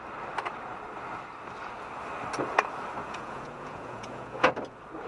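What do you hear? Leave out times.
Steady road and engine noise of a car driving, heard from inside the cabin, with a few sharp clicks or knocks.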